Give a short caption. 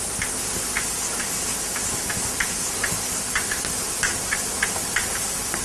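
Chalk writing on a blackboard: a run of short, irregular clicks and taps as the chalk strikes and drags across the board letter by letter.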